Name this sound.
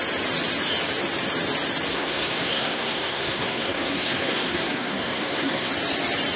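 rushing noise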